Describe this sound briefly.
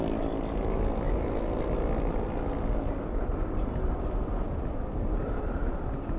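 Motorcycle engine running and road noise while riding along a road, under a heavy, steady wind rumble on the microphone.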